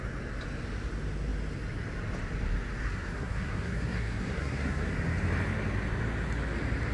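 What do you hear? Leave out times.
Low rumble of motor vehicles on a nearby road, the engine tones swelling and fading as vehicles pass.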